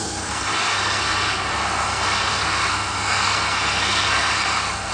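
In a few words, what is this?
spray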